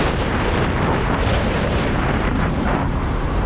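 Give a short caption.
Wind rushing hard over the microphone of a handlebar-mounted camera on a fast-moving electric bike, a steady, even roar.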